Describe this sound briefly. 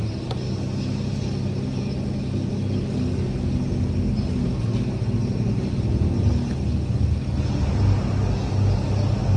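A steady low engine rumble runs throughout.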